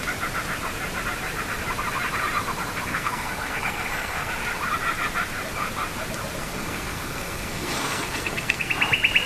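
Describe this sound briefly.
Laughing kookaburra calling.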